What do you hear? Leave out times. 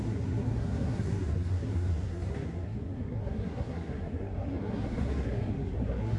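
Cars of a BNSF double-stack intermodal freight train rolling past: a steady heavy rumble with an even clickety-clack of the wheels over the rail joints.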